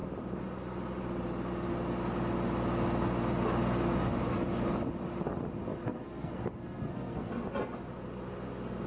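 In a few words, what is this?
mini excavator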